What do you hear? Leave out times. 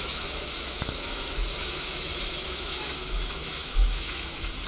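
Steady hissing spray of a fire hose, with water sizzling on burning material, and a few dull thumps.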